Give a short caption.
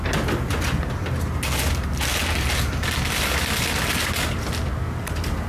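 Plastic bag crinkling and rustling in irregular stretches as a hand rummages in it among leafy greens.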